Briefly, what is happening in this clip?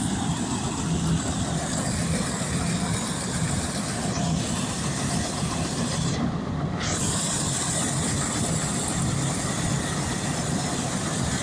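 SK-5 Niva combine harvester running while it harvests: a steady, loud mechanical din of the diesel engine, the threshing gear and the straw chopper.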